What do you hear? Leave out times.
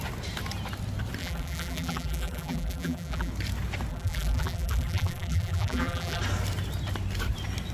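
A Wonderfold wagon's wheels rolling over an asphalt path as it is pushed, with footsteps: a steady low rumble with irregular clicks and knocks.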